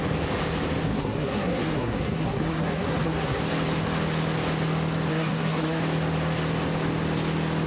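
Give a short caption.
Motorboat engine running steadily.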